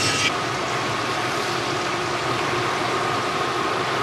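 Tour boat's engine running steadily as the boat cruises along a canal, a low even drone.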